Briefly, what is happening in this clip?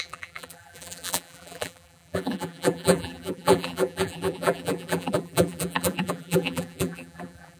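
A steel wood chisel cuts into a timber beam, splitting and splintering the grain in bursts of sharp cracks with short pauses between them.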